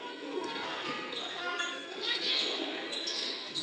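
A basketball being dribbled on a hardwood gym floor during live play, with sneakers squeaking about halfway through and voices of players and spectators echoing in the large gym.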